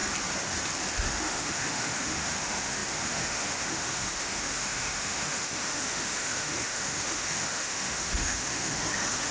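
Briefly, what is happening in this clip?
Rain falling steadily on garden plants and surfaces, a continuous even hiss of drops.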